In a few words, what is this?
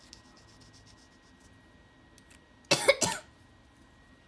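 colored pencil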